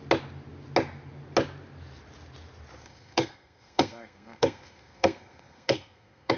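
Hatchet blows chopping into the trunk of a standing tree: nine sharp strikes, three in quick succession, a pause of about two seconds, then six more at a steady pace of roughly one every half second.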